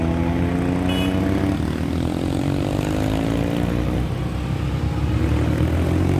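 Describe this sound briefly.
A line of cars, several of them small vintage cars, driving past one after another and pulling away through a junction, their engine notes rising and falling as each one passes.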